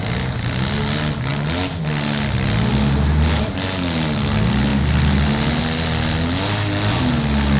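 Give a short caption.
Several demolition derby compact cars' engines revving up and down at the same time.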